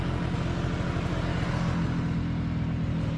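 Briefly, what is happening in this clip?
Yamaha Bravo snowmobile's two-stroke engine running under way, its pitch rising and falling repeatedly as the engine speeds up and slows.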